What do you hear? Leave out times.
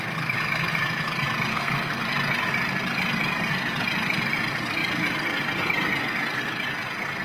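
Model locomotive sound decoder playing a recording of a class 37's English Electric 12CSVT diesel engine running under load, heard through the model's small speaker. The engine note is steady.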